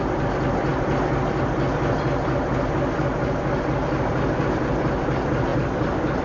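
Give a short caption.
Diesel shunting locomotive's engine running steadily as it slowly moves BR Standard 4MT tank locomotive 80105 along the track, with the wheels rumbling on the rails.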